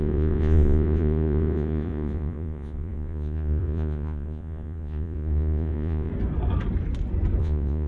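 Low, steady rumble of a car heard from inside the cabin, with a faint steady hum over the first two seconds and a few light clicks.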